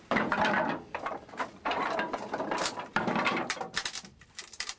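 Wooden planks clattering and scraping against each other and the steel firehole as kindling is loaded into a steam locomotive's firebox, in about three loud bursts of knocking.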